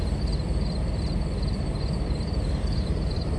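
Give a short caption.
Semi truck's diesel engine running steadily at idle, a constant low rumble, during a trailer light check.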